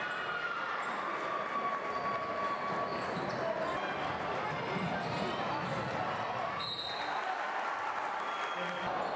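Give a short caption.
Basketball being dribbled on a hardwood court in a gym, under steady chatter and calls from a packed crowd of spectators.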